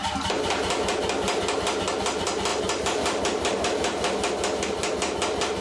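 C41 pneumatic forging hammer striking a red-hot steel bar through a top tool, in a rapid, even run of several blows a second that starts about half a second in. The hammer's motor and compressor run steadily underneath.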